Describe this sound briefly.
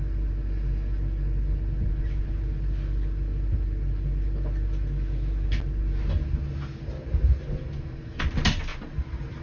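Inside the cab of a diesel multiple unit under way.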